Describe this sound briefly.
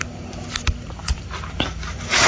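Soft rustling and crinkling of a printed paper transfer sheet being handled and smoothed by hand on a cotton t-shirt, in a few short scattered bursts.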